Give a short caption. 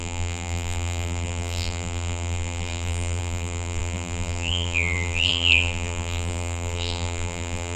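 A steady, high-pitched insect drone.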